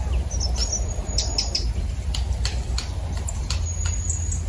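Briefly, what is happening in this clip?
Small birds chirping on and off, short high tweets scattered throughout, over a low steady rumble.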